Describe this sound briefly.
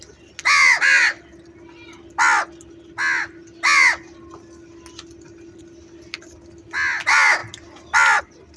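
A flock of house crows cawing.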